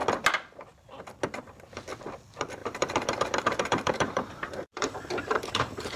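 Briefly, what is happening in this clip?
Ratchet wrench clicking in quick runs with short pauses as it drives a door-hinge bolt in.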